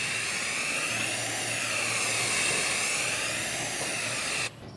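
Aerosol spray can spraying a coat onto a wooden axe handle: one long continuous hiss whose tone wavers up and down, cutting off suddenly about four and a half seconds in.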